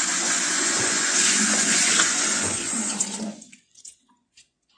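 Kitchen mixer tap running into a sink full of pots, the stream splashing steadily, then shut off about three and a half seconds in, leaving a few light clicks.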